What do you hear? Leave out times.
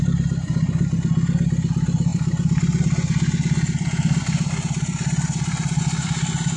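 BMW R18 First Edition's 1800 cc boxer twin idling steadily through handmade custom slip-on mufflers.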